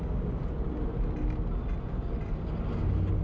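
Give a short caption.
Steady low rumble of a moving road vehicle heard from inside it: engine and road noise, with a few faint clicks or rattles here and there.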